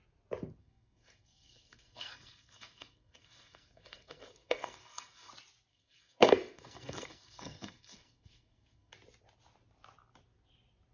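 Hands opening a small cardboard jewellery box: scrapes and knocks of the lid and sleeve and rustling of its paper wrapping, in irregular bouts with the loudest knock about six and a half seconds in.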